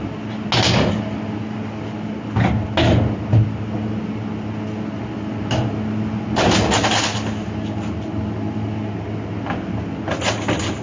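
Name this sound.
storage tub lid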